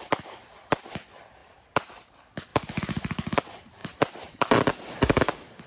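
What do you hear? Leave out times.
Consumer 1.4G firework cakes firing.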